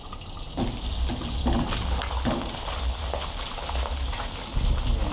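Catfish pieces deep-frying in a wok of hot oil: a steady sizzle with scattered crackles and pops, getting louder about half a second in, with a sharper knock about four and a half seconds in.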